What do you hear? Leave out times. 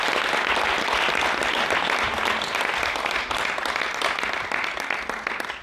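Audience applauding.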